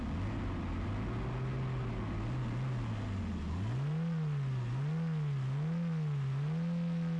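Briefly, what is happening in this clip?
Toyota Hiace's 2.4-litre four-cylinder petrol engine running just after a fuel filter change.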